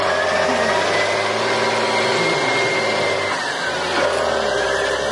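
Diesel engine of a large John Deere tractor running hard as it pulls a loaded trailer through deep mud, with a thin high whine over the engine note. The engine sags briefly about two-thirds of the way through, then picks up again.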